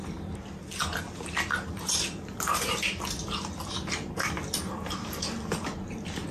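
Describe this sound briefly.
A person chewing and biting steak and mashed potato, with wet mouth smacks and squishes and a few sharp clicks scattered irregularly.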